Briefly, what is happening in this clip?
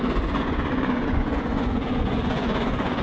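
GWR Castle class 4-6-0 steam locomotive running at speed with a full train of coaches, its exhaust and wheels on the rails filling the sound.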